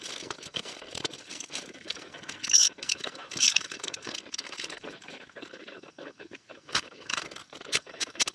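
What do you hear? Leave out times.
Dense, rapid, irregular clatter of knocks and scrapes from drywall sheets being handled and fastened to the walls, with a few sharper high-pitched bursts.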